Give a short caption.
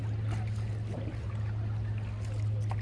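Canada geese honking from a flock on the water.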